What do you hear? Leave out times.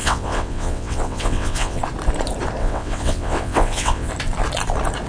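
Close-up eating sounds of two people biting and chewing mutton shank meat off the bone and curry-soaked rice eaten by hand, with many short, irregular clicks.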